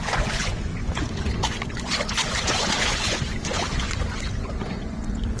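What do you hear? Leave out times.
Wind buffeting the microphone over water splashing as a hooked weakfish thrashes at the surface beside a kayak and is scooped into a landing net.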